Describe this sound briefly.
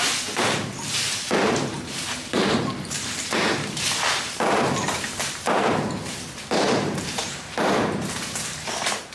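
Short-handled sledgehammer pounding the hollow concrete-block wall around a teak window frame to knock the frame out.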